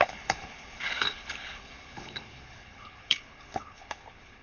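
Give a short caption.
Metal spoon stirring a thick drink in a plastic cup, a run of quick clinks against the side. Later comes a stretch of rattling and clattering, like ice being scooped.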